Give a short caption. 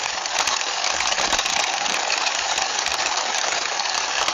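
Small RC car driving over tiles, its motor and drivetrain running with a dense rattle, heard from on board the car.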